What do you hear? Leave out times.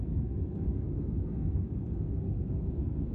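Airbus A320 cabin noise in flight, heard at a window seat over the wing: a steady, deep rush of engine and airflow.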